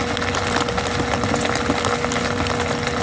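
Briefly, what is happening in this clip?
Steady background hum carrying one clear high steady tone and a weaker lower one, with scattered faint clicks over a low haze of noise.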